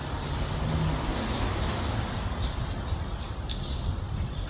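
City street traffic noise: a steady low rumble of vehicles.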